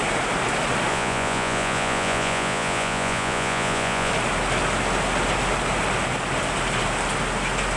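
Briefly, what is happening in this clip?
Heavy rain pouring down in a steady hiss, with runoff streaming off an awning edge.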